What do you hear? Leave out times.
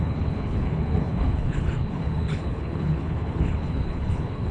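Inekon Trio Type 121 streetcar running, heard from inside the car: a steady low rumble of wheels on rail and running gear, with a thin steady high tone over it and a few faint ticks.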